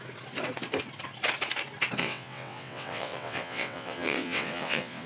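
Irregular clinks and scrapes of spoons and hands on plates and aluminium pots as a group eats at a table, over a steady low hum.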